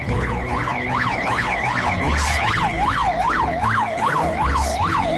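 Emergency vehicle siren sounding a fast rising-and-falling yelp, about two and a half cycles a second, growing louder about a second in.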